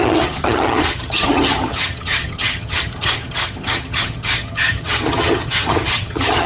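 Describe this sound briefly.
Hand trigger spray bottle squeezed over and over, a long run of short hissing squirts, some quick in succession and a few longer, with brief pauses between runs, spraying onto a plastic safety helmet.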